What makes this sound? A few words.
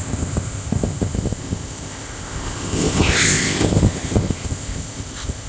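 vehicle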